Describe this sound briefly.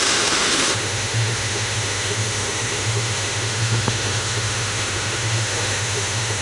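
Stew chicken sizzling and bubbling in the pot, a dense steady hiss.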